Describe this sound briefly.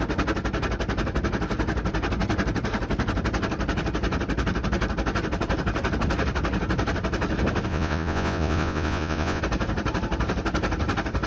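Vale of Rheidol narrow-gauge 2-6-2 tank steam locomotive working along the line, heard from the footplate: a fast, continuous run of exhaust beats mixed with running-gear and rail clatter.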